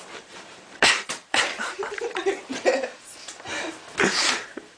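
A play-fight scuffle with beanie babies: several sudden slaps and thumps, mixed with squealing, shrieking voices.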